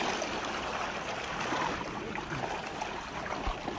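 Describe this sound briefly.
Sea water splashing and sloshing around a bamboo fishing raft as a net is hauled up out of the sea by hand, with a few faint small knocks.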